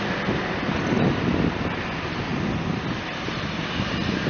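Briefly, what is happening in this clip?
Diesel engine of a Coach USA motor coach running as it drives away, over general traffic noise.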